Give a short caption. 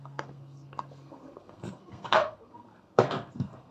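Thin plastic bag crinkling and rustling in repeated bursts as a lump of homemade butter is unwrapped on a plate, after a first stretch of scattered light taps and clicks from handling things.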